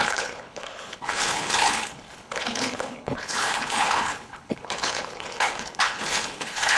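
Newspaper crinkling in repeated bursts as a hand scoops dried vathal pieces off it and drops them into a plastic jar. A few sharp clicks come after the middle as the hard dried pieces hit the jar.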